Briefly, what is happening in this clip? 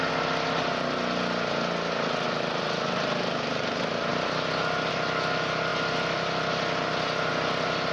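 Engine of a mobile pine straw baler running steadily.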